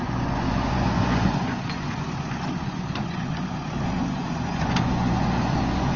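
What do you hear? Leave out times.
JCB 3DX backhoe loader's diesel engine working under load as the front bucket pushes soil, its revs rising and dropping back again and again.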